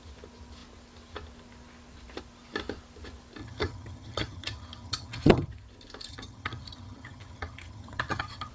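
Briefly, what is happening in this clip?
Small metallic clicks and taps of a Phillips screwdriver backing screws out of a graphics card's I/O bracket, irregular and spread throughout.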